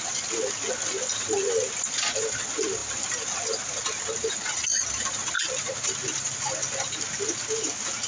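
Hand tools clinking on the metal of a machine's engine bay, a few sharp clinks with the loudest about five seconds in, over a steady outdoor hiss with faint, broken-up voices in the background. The engine itself is not running.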